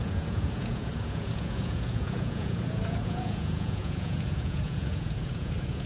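Steady hiss of light rain, with a low rumble of passing road traffic underneath.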